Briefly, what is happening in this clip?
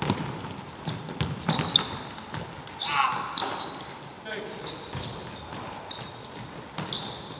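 Indoor basketball game sounds: a basketball bouncing on the hardwood court in repeated sharp knocks, with short high-pitched sneaker squeaks and players' voices calling out.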